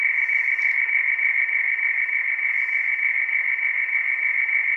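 Radioteletype (RTTY) weather broadcast on shortwave single sideband, heard through an Icom 7300 receiver. It is a steady frequency-shift warble of two close tones near 2 kHz, flipping rapidly between mark and space as characters are sent, over a faint band of receiver hiss.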